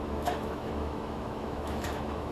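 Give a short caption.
Steady mechanical drone of rooftop air-conditioning equipment running, a low hum with several steady tones.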